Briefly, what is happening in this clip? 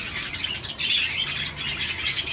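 A flock of budgerigars chattering continuously, a dense mix of warbling and many short, sharp calls.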